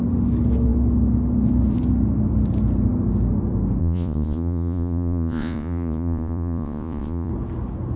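Crunching and scraping of footsteps on dry litter and debris, over a steady low engine-like rumble that eases off about halfway through.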